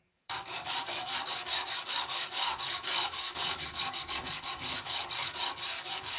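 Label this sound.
hand file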